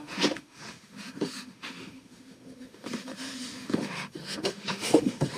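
Soft rustling and light clicks of fabric piping being handled and slid into place under a sewing machine's presser foot, over a faint steady hum.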